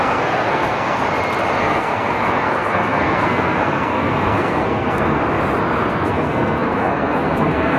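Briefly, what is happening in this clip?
Twin rear-mounted Rolls-Royce BR710 turbofans of a Bombardier Global 5000 running at takeoff power through the takeoff roll and lift-off.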